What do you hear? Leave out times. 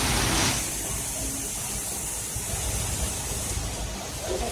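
Steady hiss of heavy rain over a low rumble of jammed road traffic.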